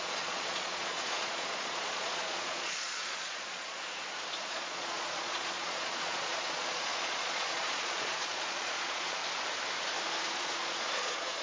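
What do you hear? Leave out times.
Wood chips pouring steadily from an overhead loading chute into an open-top chip trailer.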